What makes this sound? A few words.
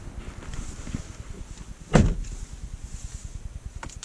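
car door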